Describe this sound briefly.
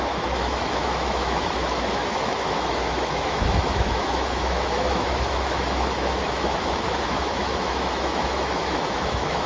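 Shallow river rushing and babbling steadily over rocks and riffles. A low rumble comes and goes, with a brief thump or two.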